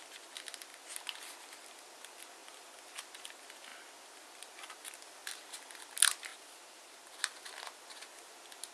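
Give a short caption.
A sheet of TANT origami paper crinkling and clicking faintly as fingers fold and crease it: scattered short, sharp crackles.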